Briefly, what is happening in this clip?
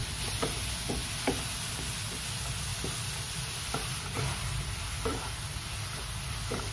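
Vegetables sizzling in a hot non-stick pan while chopped tomatoes are stirred in with a wooden spatula. The spatula knocks and scrapes against the pan in short, irregular clicks over the steady sizzle.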